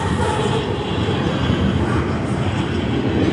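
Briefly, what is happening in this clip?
Freight train of tank cars rolling steadily past, a continuous rumble and clatter of steel wheels on the rails.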